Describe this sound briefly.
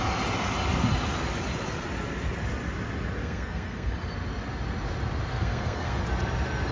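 John Deere farm tractors' diesel engines running as they drive past one after another.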